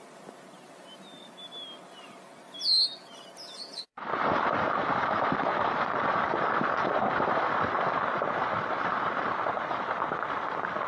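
A few faint bird chirps over a low background, with one louder chirp about two and a half seconds in. Then, at a sudden change about three and a half seconds in, heavy rain starts: a dense, steady hiss full of small crackles.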